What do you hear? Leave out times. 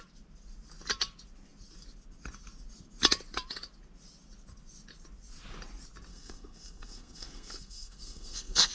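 Camping gear being handled: ongoing rustling and crinkling with scattered sharp clicks and knocks.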